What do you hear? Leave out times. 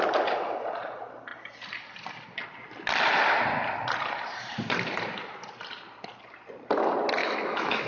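Hockey skates scraping and carving on rink ice in repeated swells that start suddenly and fade, with a few sharp knocks.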